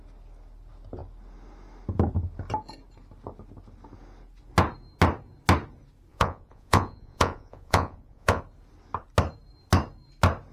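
Small Kings County camp axe chopping wood with quick, short strokes, held near the head. A few scattered knocks come first, then about a dozen sharp whacks at roughly two a second.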